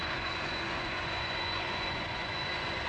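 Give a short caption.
Twin jet engines of a Boeing 767-300 running steadily at taxi power: a constant rush of jet noise with a high, steady whine on top and a lower hum that fades in and out.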